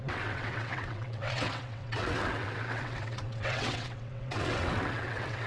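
Salt water poured from a bucket over crushed ice in a cooler, in about four long gushes, making a salt-water ice slurry for the fish. A steady low hum runs underneath.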